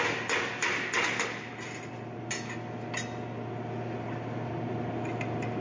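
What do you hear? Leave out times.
Rubber mallet striking a thin rolled sheet-steel duct ring, knocking it true because the rolling left it out of shape.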